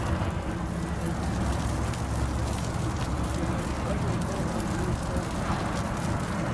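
Burger patties sizzling on a flat-top griddle: a steady crackling hiss over a low rumble.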